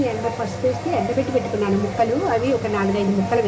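A woman talking, over a steady low hum.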